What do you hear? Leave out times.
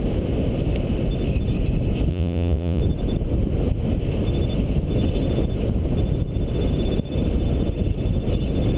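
Wind buffeting the microphone of a camera on a hang glider in flight, a loud steady rush. Over it a variometer sounds in runs of rapid short high beeps with pauses between, the beeping that signals the glider climbing in lift.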